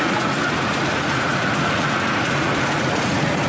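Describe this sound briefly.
Teknamotor Skorpion 350EB drum wood chipper and its vibrating conveyor running.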